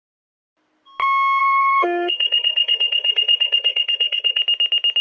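Motorola voice pager in its desktop charger being toned out. A steady paging tone sounds for just under a second, then a brief lower tone, then a rapid high-pitched alert beeping at about nine beeps a second.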